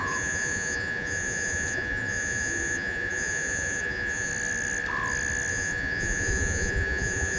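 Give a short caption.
Night chorus of insects and frogs.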